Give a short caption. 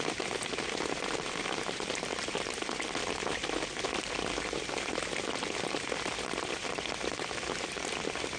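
Steady rain falling, a dense, even run of individual drop hits with no let-up.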